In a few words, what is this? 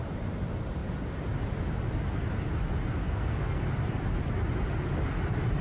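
waterfall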